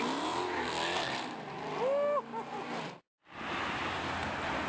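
Mercedes-AMG C-Class coupe engine revving hard as the car pulls away, its pitch rising, with a short tyre squeal about two seconds in. The sound cuts off abruptly a little after three seconds. After a brief gap, an Audi R8 drives past with a steady engine and road noise.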